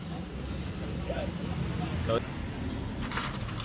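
A steady low hum of an idling engine, with faint background voices and a few light clicks near the end.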